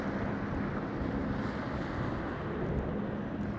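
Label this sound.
wind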